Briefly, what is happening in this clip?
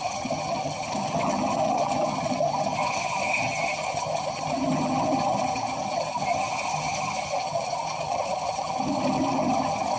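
Scuba diver breathing through a regulator underwater.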